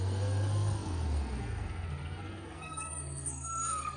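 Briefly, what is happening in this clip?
A CNG rear-loader garbage truck's engine running heavy and low.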